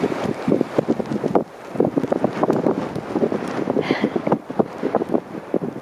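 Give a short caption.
Strong gusty wind buffeting the camera microphone, a rough rumble broken by constant irregular crackles that swell and ease with the gusts.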